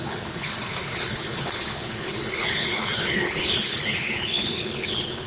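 Small birds chirping and singing, many short high notes overlapping, busiest in the middle, over a quiet low outdoor hum.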